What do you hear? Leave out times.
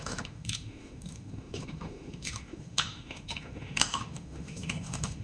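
Close-up eating sounds of fried chicken wings: biting, chewing and wet mouth clicks, with crunching.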